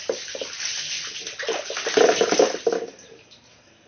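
Water poured from a plastic dipper over a dog's back, splashing onto its coat and the wet floor while a hand rubs the wet fur. The splashing is loudest about two seconds in and dies away shortly before the end.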